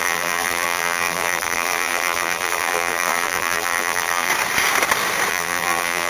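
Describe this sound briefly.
Skis sliding over the groomed snow of a T-bar lift track while being towed uphill: a steady, loud hiss.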